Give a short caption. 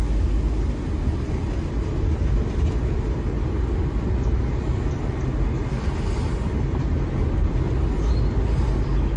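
A car on the move: a steady low rumble of road and engine noise.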